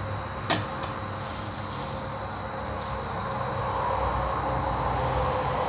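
A steady high-pitched insect trill runs throughout, while metal tongs give one sharp click about half a second in and crisp fried holy basil leaves rustle as they are lifted onto the plate in the second half.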